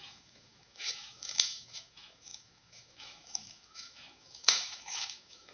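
Scissors snipping through a piece of white card in a series of short cuts, with the two sharpest snips about a second in and about four seconds in.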